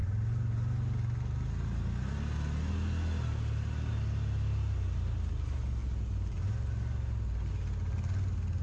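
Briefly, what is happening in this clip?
CFMOTO ZForce 950 side-by-side's V-twin engine running while driving, its pitch rising and falling again and again as the throttle opens and eases off.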